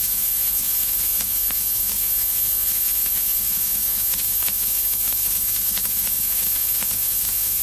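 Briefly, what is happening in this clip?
Steady hiss of an old 1930s optical film soundtrack.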